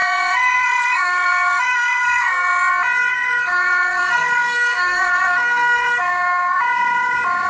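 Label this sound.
siren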